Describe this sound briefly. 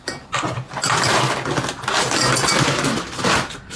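Eating at a meal table: scattered sharp clicks of chopsticks against bowls and plates.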